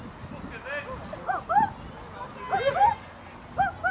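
Short, high-pitched yelping calls, each rising and falling, in quick groups of two or three, over low chatter.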